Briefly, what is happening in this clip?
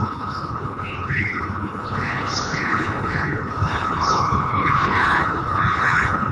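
Birds calling and chirping, many short calls scattered throughout, over a steady high-pitched tone.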